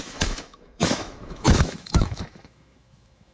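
Shotguns firing at flying geese in a rapid volley of about six shots over two and a half seconds, the loudest about one and a half seconds in.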